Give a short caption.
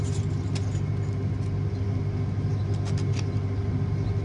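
A steady low mechanical hum, like a motor or engine running, under small scattered metallic clicks of pliers and metal battery-terminal parts being handled.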